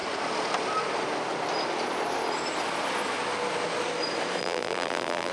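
Steady street traffic noise, a passing heavy vehicle such as a bus or truck, with a faint engine drone.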